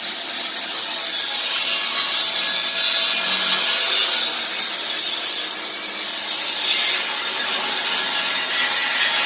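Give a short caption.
Wood-Mizer LT15 portable band sawmill, driven by an electric motor, sawing through a squared timber log.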